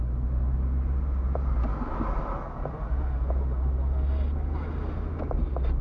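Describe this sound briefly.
A car driving slowly, heard from inside the cabin: a low engine and road drone that swells and fades several times as the car speeds up and slows down.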